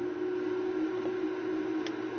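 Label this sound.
desoldering gun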